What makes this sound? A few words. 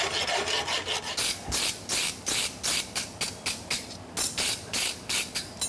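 file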